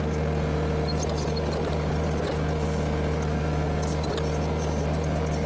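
Skid steer engine running steadily under load, powering the hydraulics of a backhoe attachment as it digs; a steady hum with a constant whine above it.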